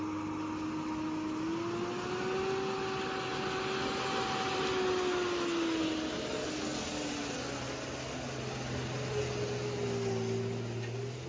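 Heavy Tata multi-axle diesel truck labouring slowly through deep mud, its engine running loud and steady. The engine note rises about one and a half seconds in and drops as the truck passes close by, then settles to a lower steady drone.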